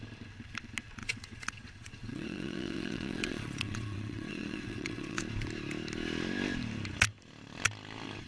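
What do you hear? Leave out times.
Single-cylinder four-stroke pit bike engine revving up and down as it is ridden over a rough dirt trail, picked up by a camera on the bike, with clatter from bumps.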